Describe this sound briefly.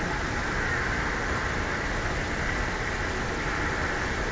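Steady ice-rink background noise: an even hum and hiss with no distinct puck, stick or board hits.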